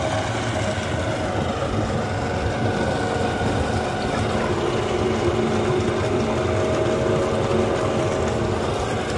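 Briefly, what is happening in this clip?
A motor-driven water pump running steadily, a continuous mechanical hum with a few tones that waver slightly in pitch.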